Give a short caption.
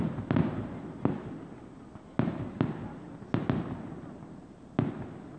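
Aerial firework shells bursting one after another: about a dozen sharp bangs at uneven intervals, each trailing off in a fading echo.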